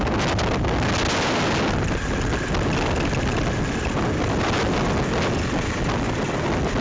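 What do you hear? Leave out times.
Motorcycle riding on a dirt road, the sound dominated by loud wind rushing over the microphone, with the bike's running noise underneath.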